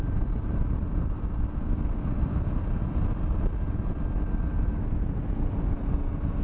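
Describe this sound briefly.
Triumph Tiger 800 three-cylinder motorcycle cruising at a steady speed on an open road: heavy wind rush over the microphone with a steady engine hum underneath.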